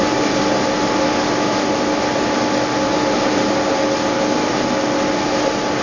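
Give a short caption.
Small water turbine and its belt-driven electric generator running steadily: a constant rushing hum with several steady whining tones on top.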